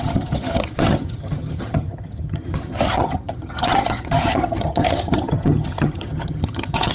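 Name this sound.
foil wrapper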